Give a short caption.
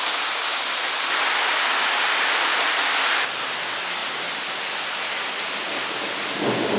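Heavy rain pouring down on leafy trees and shrubs, a dense steady hiss.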